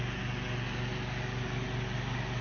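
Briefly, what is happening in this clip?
Pressure washer's small engine running steadily under load, with the hiss of the water jet spraying against brick and concrete.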